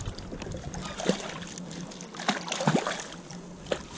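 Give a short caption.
Water splashing as a hooked sea bass thrashes at the surface beside a kayak and a hand reaches into the water for it; irregular splashes and knocks.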